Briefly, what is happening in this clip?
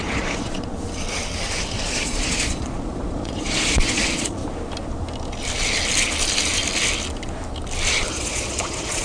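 Handling noise from a spinning rod and reel being cranked.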